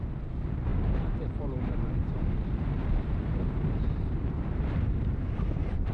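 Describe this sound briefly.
Wind buffeting the microphone of a camera on a moving bicycle: a steady low rumbling noise with brief louder gusts throughout.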